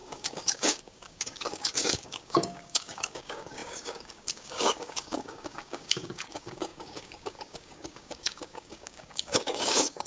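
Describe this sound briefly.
Close-miked wet chewing, sucking and lip-smacking as a braised rooster head is eaten by hand: an irregular run of short clicks and smacks, with a few longer sucking sounds.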